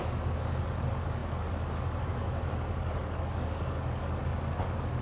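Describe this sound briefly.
Steady low hum with an even background hiss, and the faint rustle of clothes being handled and folded.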